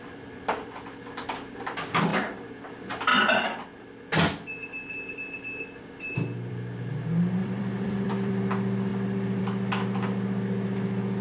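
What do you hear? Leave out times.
Scattered clicks and knocks.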